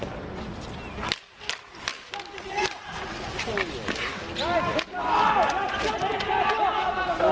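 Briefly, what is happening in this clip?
Street hockey play: players calling out and shouting over the sharp clacks of sticks striking the ball and the pavement.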